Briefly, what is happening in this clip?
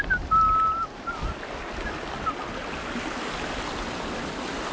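Surf washing over rocks at the water's edge, swelling and ebbing, with wind on the microphone.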